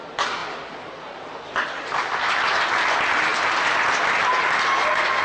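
A sharp racket hit on a shuttlecock, then the crowd applauding and cheering, swelling about two seconds in and holding to near the end as the point is won.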